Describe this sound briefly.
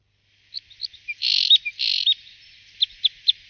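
Small songbirds chirping: quick series of short, high chirps and trills over a faint hiss, in several separate stretches that start and stop abruptly with brief silences between them.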